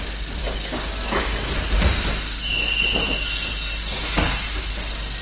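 Grappling on wrestling mats: a few sharp thuds and knocks of feet and bodies on the mat over a steady low hall hum, with a brief high steady tone lasting about a second near the middle.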